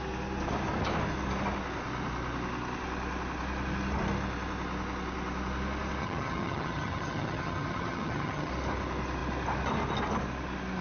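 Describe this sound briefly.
Volvo crawler excavator's diesel engine running steadily as the boom and bucket are worked.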